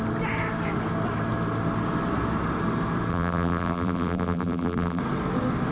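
Heavy wind noise buffeting the camera microphone on a moving electric motorcycle: a steady, loud low rumble.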